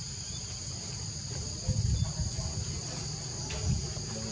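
Steady high-pitched drone of insects, two unbroken shrill tones, under a low rumble that swells briefly about two seconds in and again near the end.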